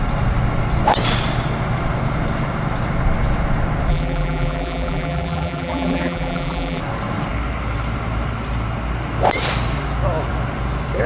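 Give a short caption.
Two golf balls struck off the tee with drivers: each hit is a single sharp click.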